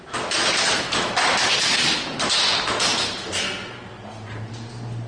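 Airsoft guns firing in several loud, sharp bursts between about a half and three and a half seconds in, quieter after.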